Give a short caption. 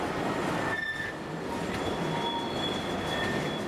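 A long freight train of mostly empty intermodal flat wagons rolling past with a steady rumble of wheels on rail.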